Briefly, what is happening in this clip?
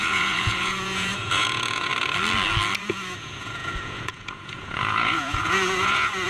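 KTM 125 two-stroke motocross engine heard on board while being raced, revving up and dropping back again and again as the bike is ridden through corners and down straights, the pitch climbing with each gear and falling off on the brakes.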